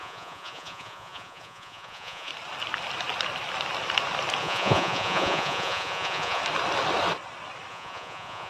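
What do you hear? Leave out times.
Chopped onions frying in oil in a frying pan, sizzling.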